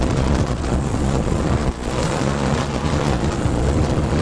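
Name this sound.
motorboat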